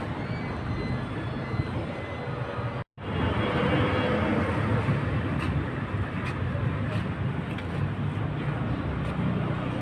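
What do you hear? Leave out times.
Steady rumble of heavy vehicle noise.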